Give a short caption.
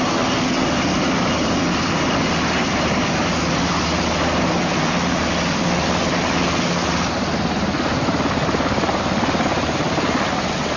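Several Navy MH-60 Seahawk helicopters running together, rotors and turbine engines turning steadily as one lifts off into a low hover. A loud, unbroken rotor and engine noise.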